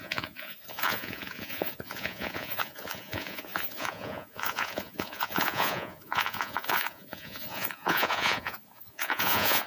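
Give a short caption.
Blocks of gym chalk crushed and crumbled by hand into loose chalk powder: irregular dry crunches and soft powdery crumbling.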